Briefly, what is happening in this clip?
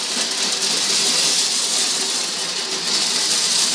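Motor-driven maize sheller running while ears of corn are fed in by hand, kernels and cobs rattling through the machine in a loud, steady racket over a constant motor hum.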